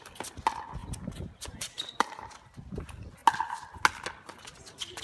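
Pickleball rally: paddles striking the hard plastic ball with sharp, ringing pops, four hits in quick exchange, among fainter scuffs of shoes on the court. Gusts of wind rumble on the microphone twice.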